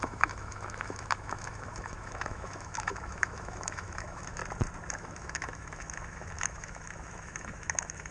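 Underwater sea ambience picked up by a GoPro Hero Session held below the surface: a steady muffled hiss and low hum with many scattered sharp clicks and crackles. Near the end comes one heavy knock, after which the sound drops to a faint hiss.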